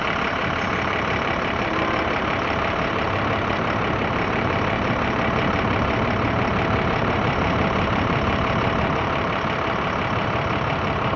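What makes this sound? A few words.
traffic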